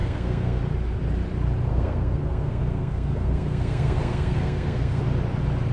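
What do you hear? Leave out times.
Ocean waves washing ashore on a beach, with wind rumbling on the microphone.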